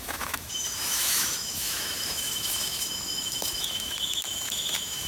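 Night insects trilling steadily, starting about half a second in, with a second pulsing chirp joining partway through. A few sharp clicks and light rustles of hands working in leaf litter are heard.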